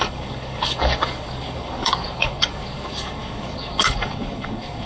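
Brake pad and its metal clips clicking and knocking against a new cast brake caliper as the pad is pressed into place by hand: a scatter of short, sharp clicks, the sharpest about four seconds in.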